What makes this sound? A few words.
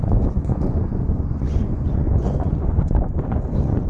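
wind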